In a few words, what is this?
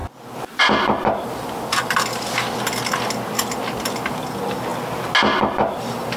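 knocking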